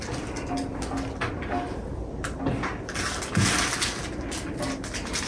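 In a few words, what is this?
knock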